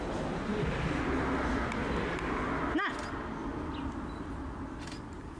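A single short cry about two and a half seconds in, bending up and down in pitch and the loudest sound here, over a rushing background noise that swells and then fades.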